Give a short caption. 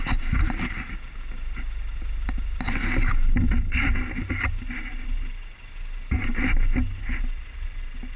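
Engine of an open-topped 4x4 running and rising and falling in revs as it crawls over a rough track, under a steady low rumble.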